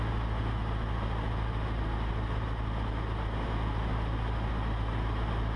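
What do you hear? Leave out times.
Cessna 152's four-cylinder Lycoming engine and propeller running steadily in flight, heard from inside the cabin.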